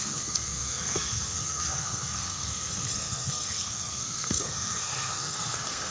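Steady high-pitched insect drone, with a few faint rustles and clicks of leaf litter being handled; the sound drops out briefly near the end.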